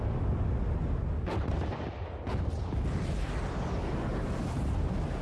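Concrete cooling towers collapsing after their demolition charges are fired: a continuous deep rumble of falling masonry, with two sharp cracks about one and a half and two and a half seconds in.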